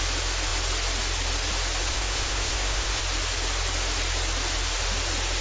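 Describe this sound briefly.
Loud, steady static hiss with a low hum beneath it, unchanging throughout.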